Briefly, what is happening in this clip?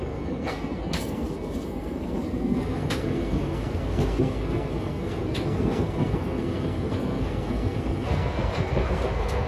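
Moving Indian Railways passenger coach heard from inside: a steady rumble of wheels on track with scattered clicks and rattles.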